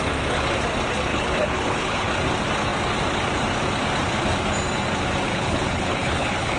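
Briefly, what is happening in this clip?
Steady roadside traffic and engine noise.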